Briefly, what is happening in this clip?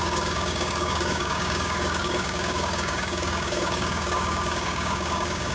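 Electric scroll saw running steadily with its stock pin-end straight blade stroking up and down through a wooden block.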